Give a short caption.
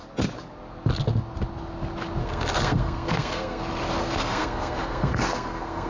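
Pneumatic roofing nailer firing in several quick runs of shots as asphalt shingles are nailed down. A steady machine hum runs underneath for much of the time.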